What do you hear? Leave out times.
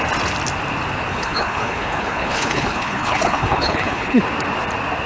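A bowfishing bow shot.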